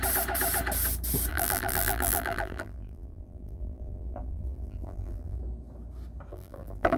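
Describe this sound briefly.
Airless paint sprayer spraying in bursts.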